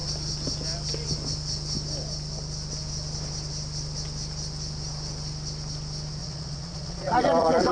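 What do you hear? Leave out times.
Chorus of insects in forest, a continuous high-pitched buzz that pulses rapidly and evenly.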